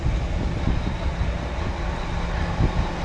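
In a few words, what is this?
bus engine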